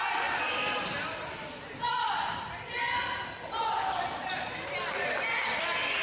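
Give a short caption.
Basketball bouncing and thudding on a hardwood gym floor during play.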